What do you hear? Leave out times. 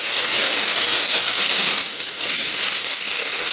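Thin gold-and-silver metallised foil sheet crinkling and rustling as it is pulled out and handled, in several swells of hissy crackle.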